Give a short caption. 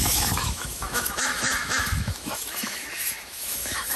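Two puppies, a Dalmatian and a pointer-type pup, play-fighting: scuffling, grunting play noises in short irregular bursts.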